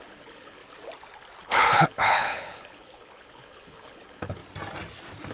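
River water rushing past a small rowing boat, with a loud splash about one and a half seconds in and softer knocks and splashes near the end.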